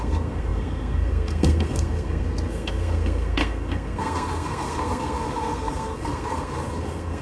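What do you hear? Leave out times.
A steel spoon stirs wheat rava into boiling water in a metal kadai, scraping and clinking against the pan.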